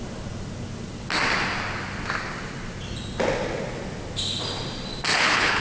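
Jai alai rally: the hard pelota cracks against the fronton walls and into the players' wicker cestas, each hit ringing out in the hall's echo. The two loudest hits come about a second in and about five seconds in, with lighter ones between.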